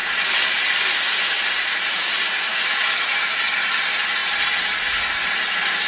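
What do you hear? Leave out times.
LSWR T3 class steam locomotive No. 563, a Victorian 4-4-0, standing with steam hissing steadily and loudly.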